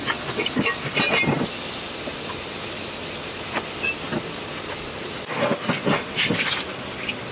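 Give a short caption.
Irregular clinks, knocks and scrapes of hand tools and metal parts as a rusty old generator is taken apart, over a steady hiss.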